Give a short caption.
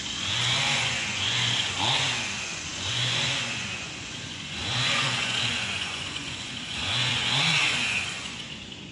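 A small engine revved over and over.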